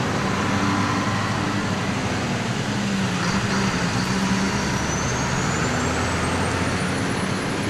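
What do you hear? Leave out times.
Steady seaside ambience: a constant wash of noise with road traffic from the seafront.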